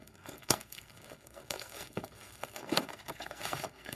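Foil wrapper of a Bowman Draft Sapphire trading-card pack crinkling and tearing as it is opened by hand: a string of sharp crackles, with one louder snap under a second in.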